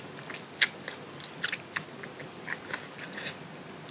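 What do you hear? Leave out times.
Close-up chewing and gnawing on stewed chicken feet.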